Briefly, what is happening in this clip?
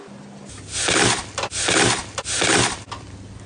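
Foam-bead (floam) slime being squeezed, pressed and stretched by hand, giving dense wet crackling and popping.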